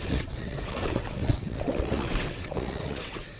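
Wind buffeting the microphone in uneven gusts: a low rumbling noise with sharper puffs every fraction of a second.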